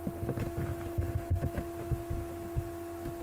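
A steady faint pitched hum with soft low clicks and thumps, most in the middle, from a computer mouse being handled and clicked.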